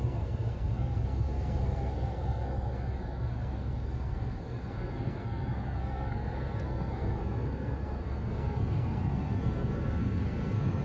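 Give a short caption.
Inside a moving car's cabin: a steady low road-and-engine rumble while driving, swelling a little at a few points.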